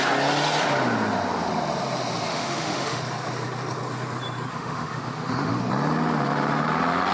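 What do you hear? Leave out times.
A 4x4 off-road vehicle's engine revving up and down over and over, as the vehicle works through mud.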